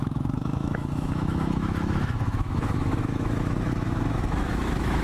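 Royal Enfield Himalayan's 411 cc single-cylinder engine running under way on a dirt track, its exhaust beat pulsing steadily; the engine note shifts a little about two seconds in.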